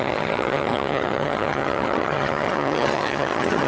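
Outdoor noise of wind on the microphone, with faint distant voices and a faint steady hum.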